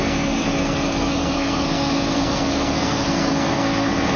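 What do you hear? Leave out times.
Heavy diesel engines of an asphalt finisher and a dump truck running.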